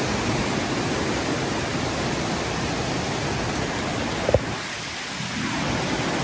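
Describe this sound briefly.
Steady rushing of a swollen, fast-flowing muddy river in flood after heavy rain.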